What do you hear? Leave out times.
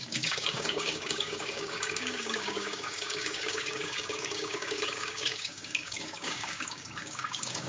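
Kitchen tap running into a bowl in a stainless steel sink, with water splashing as pieces of smoked turkey are rubbed and rinsed by hand.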